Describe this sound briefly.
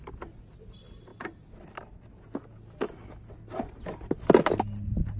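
Scattered metallic clinks, taps and knocks of hand tools and loose parts handled during motorcycle dismantling work, irregular and bunched in several clusters.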